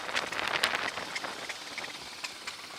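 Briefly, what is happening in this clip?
A big motorcycle's engine running at cruising speed, heard from the saddle with wind rushing over the microphone.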